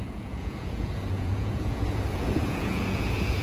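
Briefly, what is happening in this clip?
JR East E235 series 1000 electric multiple unit pulling into the station and slowing alongside the platform.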